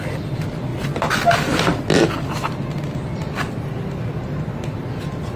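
Kittens scrabbling with their claws on a cardboard box, a short cluster of scratchy rustles from about a second in, over a low steady hum.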